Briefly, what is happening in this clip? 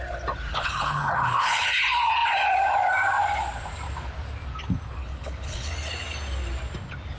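Car tyres squealing as a car makes a sharp U-turn into a curb parking space.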